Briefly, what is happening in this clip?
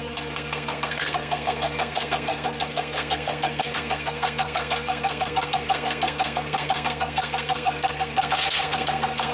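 Hydraulic scissor lift table being foot-pumped to raise a heavy steel lift runway. The pump clicks in a fast, even rhythm for most of the clip, with a few louder knocks and clanks among the strokes.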